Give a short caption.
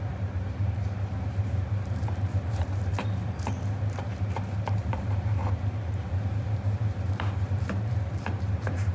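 Steady low machine hum.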